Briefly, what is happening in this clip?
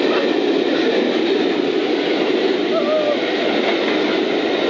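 The LNER A3 Pacific steam locomotive Flying Scotsman and its train of coaches pass close by at speed.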